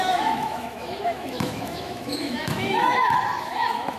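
A basketball bouncing sharply on a concrete court, two distinct bounces about a second apart, with children's and onlookers' voices throughout.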